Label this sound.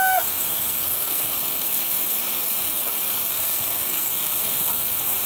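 rooster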